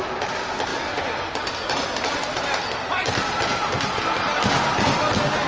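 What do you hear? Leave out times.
Taekwondo sparring on a mat: scattered thuds of kicks and stamping feet, mixed with short shouts and voices.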